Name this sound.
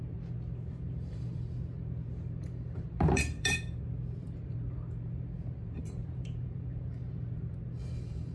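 glass dish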